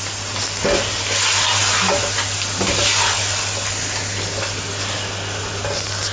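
Chicken pieces with chopped tomatoes and onion sizzling in a stainless steel pan while a spatula stirs them, scraping and knocking against the pan a few times a second or two in.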